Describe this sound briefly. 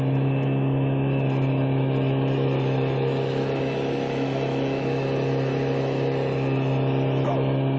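Small aluminium boat's outboard motor running at a steady cruising speed, heard on board with water rushing along the hull.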